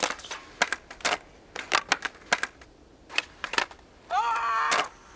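Skateboard popping and landing on concrete: a string of sharp wooden clacks and wheel slaps as flip tricks are tried and the board hits the ground and clatters away. A short shout a little past four seconds in.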